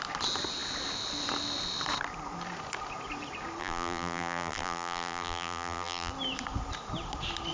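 Dry-forest ambience of insects and birds: a steady high insect buzz for about two seconds near the start, a constant insect drone underneath, short bird chirps later on, and scattered sharp clicks.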